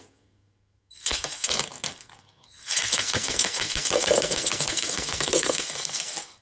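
Lego Technic carousel autoloader spinning, its plastic parts rattling and clicking rapidly at about seven clicks a second for some three and a half seconds. A shorter burst of clicks comes about one and a half seconds in, before the main run.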